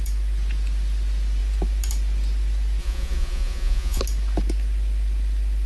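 Computer mouse clicking: three quick pairs of clicks about two seconds apart, with a couple of fainter ticks, over a steady low electrical hum.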